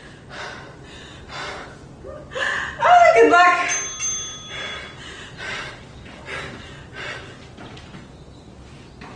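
A brief vocal sound about two and a half seconds in, then a single bell-like chime from an interval timer marking the start of a work interval. After it, soft thuds repeat a little more than once a second as sneakers land on the mat during lateral squat switches.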